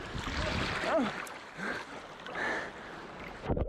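Open water running and splashing, with heavy low thumps on the microphone near the end.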